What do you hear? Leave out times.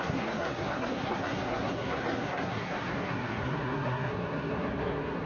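Eurostar Class 374 (Siemens Velaro e320) high-speed electric train passing through a station without stopping. A steady electric whine rises into a loud rush of wheels on rail.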